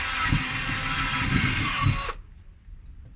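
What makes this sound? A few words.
cordless drill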